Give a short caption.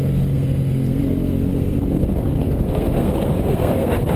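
Aprilia Caponord's V-twin engine under hard acceleration on track.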